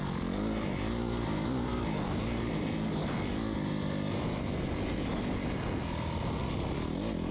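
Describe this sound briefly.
Honda CRF250R four-stroke single-cylinder motocross bike being ridden hard around a dirt track, heard on board: the engine revs rise and fall continually through the gears and corners.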